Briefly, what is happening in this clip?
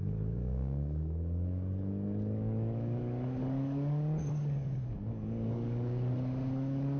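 Mitsubishi Lancer Evolution IX MR's turbocharged 4G63 four-cylinder engine on a drive.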